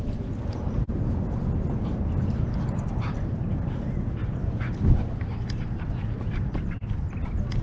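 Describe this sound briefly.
Dogs meeting through a chain-link fence: short yips and whimpers over a steady rumble of wind and body movement on a camera worn on a dog's back.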